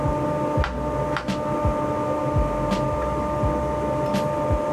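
Open-end wrench and steel table saw blade clinking as the arbor nut is loosened to change the blade: a few sharp metallic clicks, the loudest about a second in and half a second later, over a steady hum.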